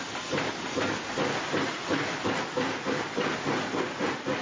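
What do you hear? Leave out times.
Narrow-gauge Baldwin 4-6-0 steam locomotive No. 12 working along the line, heard from inside its cab.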